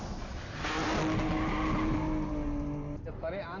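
A car's engine held at high revs while its tyres skid and screech on asphalt, one steady engine note sagging slightly before cutting off about three seconds in.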